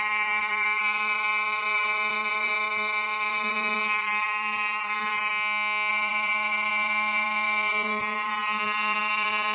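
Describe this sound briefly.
1997 Simplex 4903-9219 rectangular fire alarm horn sounding one continuous, steady, buzzy tone, set off by a pulled Simplex T-bar pull station.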